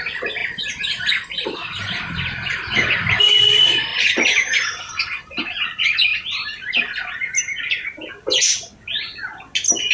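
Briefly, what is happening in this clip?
Birds chirping and calling.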